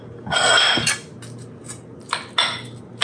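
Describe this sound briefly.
A metal spatula scraping and plates clattering in about five short bursts as baked sandwiches are lifted from a glass baking dish and plated, over a low steady hum.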